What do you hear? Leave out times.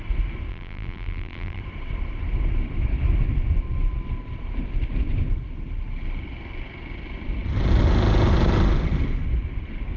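Honda Super Cub C125's air-cooled single-cylinder engine running on the move, with wind rumbling on the microphone.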